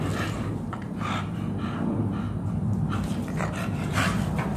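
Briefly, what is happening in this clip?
Two American bully dogs play-wrestling, panting hard in quick rapid breaths, with low growling running underneath.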